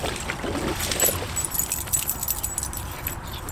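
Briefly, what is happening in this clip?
Soft-coated wheaten terriers playing in a plastic kiddie pool.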